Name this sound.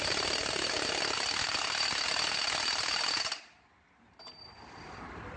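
impact wrench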